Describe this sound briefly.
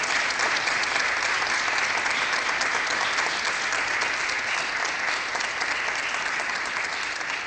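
Audience applauding.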